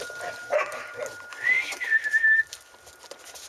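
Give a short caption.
A person whistling to call dogs: three whistles, each a quick rising note that settles into a held steady note.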